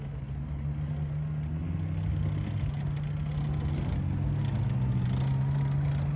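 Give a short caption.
Alvis CVR(T) light tracked vehicles of the Scorpion family driving past, their engines running loud and steady, with small shifts in pitch.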